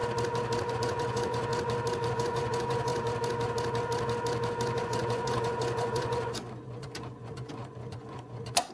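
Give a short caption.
Computerized embroidery machine stitching at a fast, steady rate, with the needle's rapid clatter over a motor hum.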